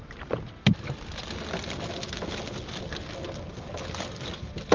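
Water streaming and dripping out of a wire-mesh baitfish trap as it is hauled up from the water onto the boat, a patter of many small drops. There is a sharp knock about a second in and another near the end as the trap meets the boat.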